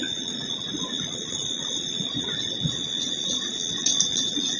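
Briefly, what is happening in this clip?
Insects droning.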